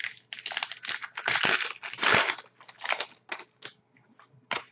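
Foil wrapper of a Panini Rookie Anthology hockey card pack being torn open and crinkled, a dense run of crackles over the first two to three seconds, thinning to a few short snaps and rustles as the cards are handled.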